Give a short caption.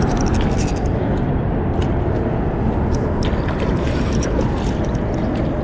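Steady low outdoor rumble, with scattered small clicks and ticks from a spinning reel and rod being handled while a hooked trout is played.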